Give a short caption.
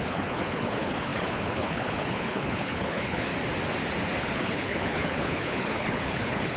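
Dudhsagar Falls, a large waterfall, giving a loud, steady rush of falling water with no let-up.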